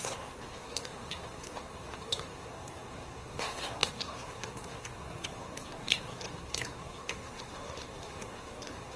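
Close-miked chewing of a mouthful of grilled asparagus with melted cheese: scattered soft wet mouth clicks, the loudest about four seconds in and another near six seconds.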